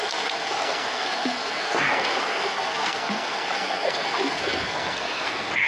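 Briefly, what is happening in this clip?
Steady rushing of river water pouring over a low concrete weir.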